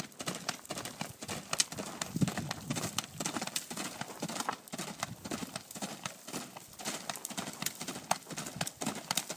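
Chestnut Quarter Horse mare cantering on packed dirt, her hoofbeats landing in a running series of dull thuds.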